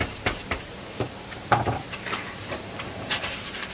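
A paintbrush dabbing and stroking matte gel medium onto the back of a paper magazine cutout: faint, irregular taps and a few short brush strokes.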